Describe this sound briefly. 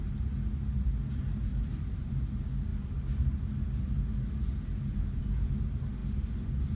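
A steady low background hum with no distinct events.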